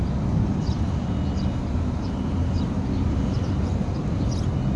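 Open-air field ambience: a steady low rumble with short, high chirps coming irregularly every half second to a second.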